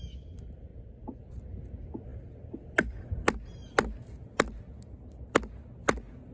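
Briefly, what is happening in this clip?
Oerla OLK-033RD fixed-blade knife with a 420HC steel blade chopping into a piece of wood.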